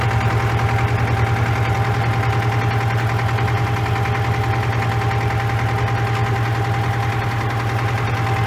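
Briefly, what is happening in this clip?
Ursus C-330 tractor's two-cylinder diesel engine running steadily while the tractor drives slowly, heard from inside the cab.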